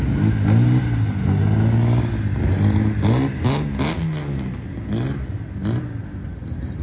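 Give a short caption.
Several modified cars driving slowly past one after another, engines revving up and falling back over and over.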